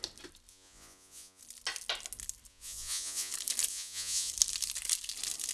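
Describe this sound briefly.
Clear cellophane candy wrapper crinkling and tearing as it is picked apart and pulled off a hard swirled lollipop, close to the microphone.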